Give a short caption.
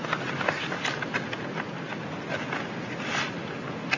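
Sheets of paper and the pages of a book rustling and tapping softly as they are handled close to a microphone, in scattered short rustles and clicks over steady room hiss.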